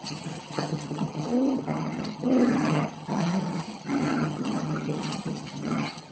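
Cavalier King Charles Spaniel puppies making a run of short, low whimpers and grunts, one after another, with a few light clicks among them.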